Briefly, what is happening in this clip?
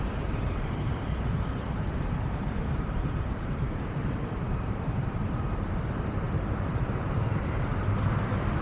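City street traffic: a steady hum of car and engine noise.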